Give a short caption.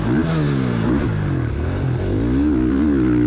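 KTM 450 SX-F motocross bike's four-stroke single-cylinder engine being ridden hard, revving up and dropping off over and over, its pitch rising and falling as the throttle is opened and shut.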